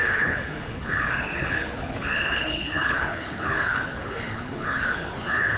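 A crow cawing repeatedly: a string of short harsh caws, roughly one every half second to second.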